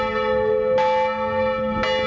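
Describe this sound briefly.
A single church bell swinging in an open wooden bell tower.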